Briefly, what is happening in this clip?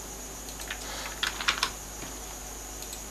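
Typing on a computer keyboard.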